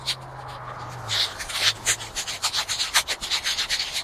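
Tape being pulled off its roll and wound around a paint roller cover, a quick run of crackly rasping strokes starting about a second in.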